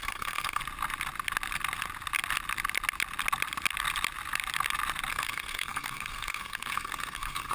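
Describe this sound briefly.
Dirt bike engine running and revving as the bike rides over a wet, muddy trail, heard from a helmet-mounted camera as a steady, rough, busy noise.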